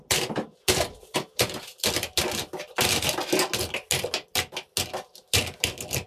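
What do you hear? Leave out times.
Plastic toy guns clattering and knocking against one another as a hand rummages through a cardboard box full of them.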